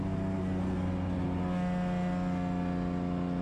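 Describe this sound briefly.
Race car engine at speed, heard from inside the stripped, caged cabin, its pitch climbing slowly and dropping in steps a few times with gear changes.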